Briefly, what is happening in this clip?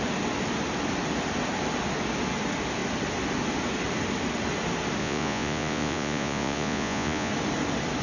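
Air blowers of a rollover car wash dryer running with a steady loud rush.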